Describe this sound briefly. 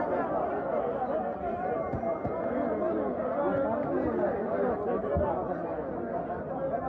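Many people talking at once in a large chamber, a steady hubbub of overlapping voices.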